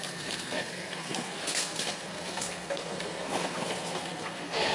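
Jeep Wrangler TJ crawling up a steep, rutted dirt slope, its engine running low and steady under scattered crackles and knocks of tyres working over dirt and roots, with a louder rush near the end.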